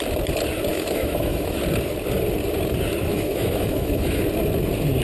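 Mountain bike rolling along a dirt track: a steady low rumble of tyres on the ground and air over the microphone, with a few sharp clicks and rattles from the bike in the first second.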